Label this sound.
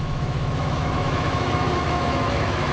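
train horn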